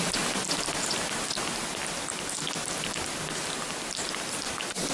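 Young kitten suckling milk from a syringe feeder: quick, irregular wet smacking clicks of its mouth and tongue on the feeder tip.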